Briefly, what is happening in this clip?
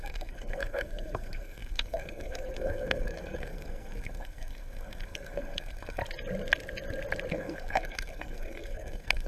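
Muffled underwater water noise picked up by a GoPro in its waterproof housing while snorkelling over a shallow reef.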